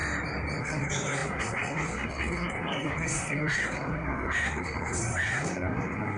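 A bird calling a few times in short calls over a steady background hiss.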